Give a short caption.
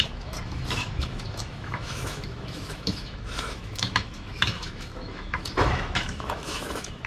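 Two people eating chowmein fast: irregular slurping and chewing of noodles, with forks scraping and clinking against ceramic plates.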